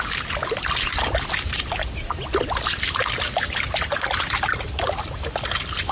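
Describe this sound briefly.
A live duckling on a fishing line, used as snakehead bait, paddling and splashing in shallow muddy water in many short, irregular splashes.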